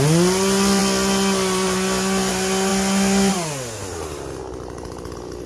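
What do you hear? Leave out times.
Chainsaw running hard and cutting, its engine note sagging and recovering under load.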